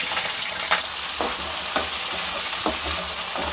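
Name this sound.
frying oil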